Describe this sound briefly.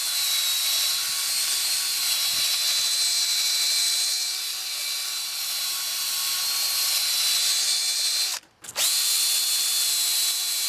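DeWalt cordless drill running steadily with a yellow nylon drill-brush attachment spinning against a terracotta pot, a constant motor whine.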